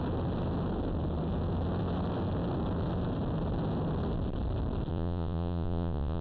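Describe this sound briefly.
Blade 350 QX quadcopter's brushless motors and propellers buzzing steadily in flight, heard very loud from the camera mounted on the drone, the pitch of the hum wavering a little as the motors adjust.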